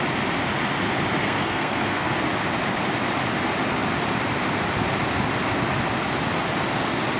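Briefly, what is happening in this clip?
Diyaluma Falls, a tall waterfall pouring down a rock cliff in heavy flow: a loud, steady rush of falling water.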